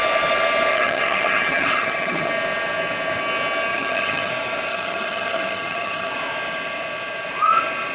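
Craft embossing heat tool switched on and running steadily, its fan motor whine rising as it spins up and then holding one pitch, as it heat-sets embossing powder. A brief louder sound comes about seven seconds in.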